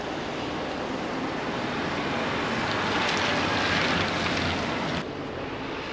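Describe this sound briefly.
Steady rushing noise of wind and rain.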